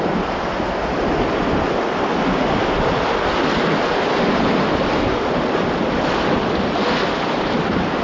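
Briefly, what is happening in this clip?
River whitewater rushing and splashing against an open canoe's hull as it runs a rapid.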